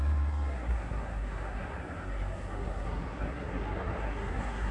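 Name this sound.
car engine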